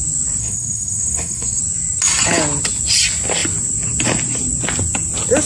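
Footsteps on a dirt campsite with a steady, high cricket chorus behind them. A single sharp click about one and a half seconds in is the loudest sound.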